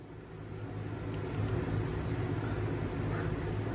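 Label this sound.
background hum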